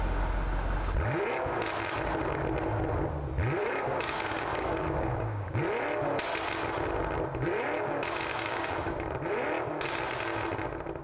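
BMW X6 M (F96) twin-turbo V8 through an Fi valvetronic catback exhaust with its valves open, idling for a moment and then revved six times about two seconds apart. Each rev rises and falls back, and sharp pops and crackles come on the overrun between revs.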